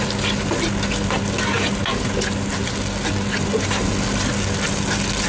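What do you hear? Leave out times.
Chopped tomatoes sizzling in hot oil with onions in a non-stick pot while a spatula stirs them, clicking and scraping against the pot.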